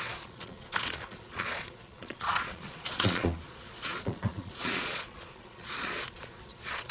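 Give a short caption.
Chunks of cornstarch being bitten and chewed.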